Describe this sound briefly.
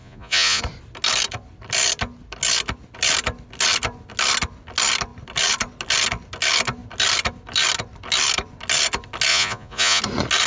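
Ratchet wrench working a 1/2-inch-drive impact stud extractor in short back-and-forth strokes to unscrew a sheared-off M10 alternator stud.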